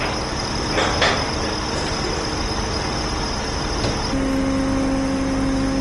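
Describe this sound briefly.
Machinery noise from funfair ride assembly.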